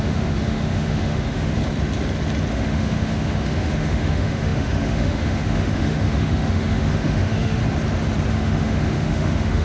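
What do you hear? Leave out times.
A steady low mechanical hum from a running motor, holding an even drone without change.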